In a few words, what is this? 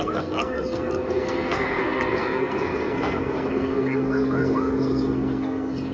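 ambience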